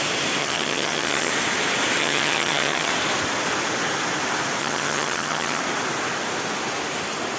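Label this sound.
waterfall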